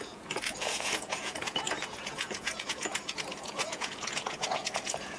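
Close-miked eating of bibimbap: a fast, continuous run of wet chewing clicks and mouth smacks.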